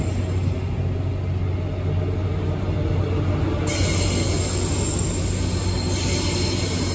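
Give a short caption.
Queensland Rail SMU 200-series electric multiple unit moving past along the platform: a steady low hum with wheel-on-rail running noise.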